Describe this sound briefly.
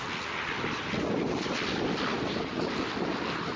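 Pilatus PC-24 business jet's turbofan engines running with a steady jet rush, while wind buffets the microphone in irregular gusts.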